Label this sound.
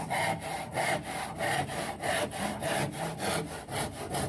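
handsaw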